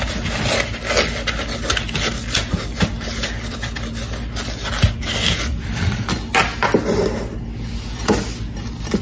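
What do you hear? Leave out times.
Fried doughnuts being tossed by hand in a plastic bowl of cinnamon sugar: gritty rustling and scraping of the sugar, with scattered light taps and knocks against the bowl.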